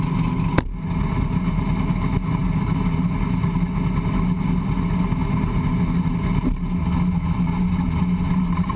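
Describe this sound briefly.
Drag race car's engine idling steadily, heard from inside the cockpit, with no revving.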